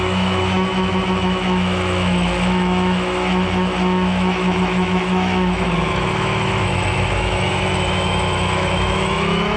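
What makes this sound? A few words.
drone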